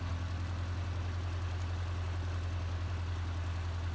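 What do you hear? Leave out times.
Small vintage tractor engine idling steadily.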